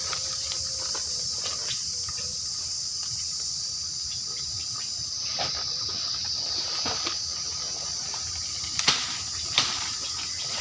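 Forest insects droning steadily at a high pitch, with a few sharp crackles of brush or twigs near the end.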